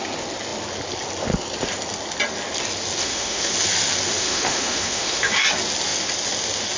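Bacon, pancakes and vegetable hash sizzling on a steel flat-top gas griddle, while a metal spatula scrapes and turns the hash across the cooking surface. The sizzle swells about halfway through, and a few short spatula scrapes stand out.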